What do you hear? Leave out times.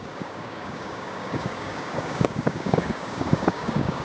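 Wind buffeting a phone's microphone held at an open window of a moving train, with the train's running noise underneath: a rushing noise broken by irregular crackles and thumps.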